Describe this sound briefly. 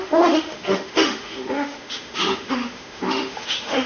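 Coton de Tulear puppies play-fighting.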